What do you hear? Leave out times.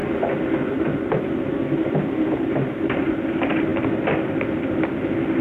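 A railway car running on the rails: a steady rumble broken by irregular sharp clicks and knocks.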